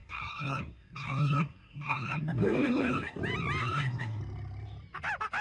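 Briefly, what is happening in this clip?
Monkeys giving repeated shrill, arching cries, the alarm calls monkeys raise at a tiger climbing in the trees, over a steady low rumble.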